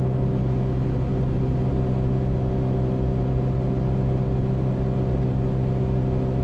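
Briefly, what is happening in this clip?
Car cruising at a steady speed on an expressway, heard from inside the cabin: a constant low engine and road drone that does not change.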